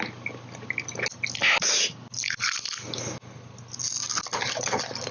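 Close-miked wet mouth sounds: lip smacking and chewing, with many quick wet clicks and a louder rush of noise about one and a half seconds in.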